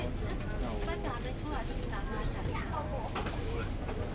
Sanmin, Kaohsiung - inside the Trains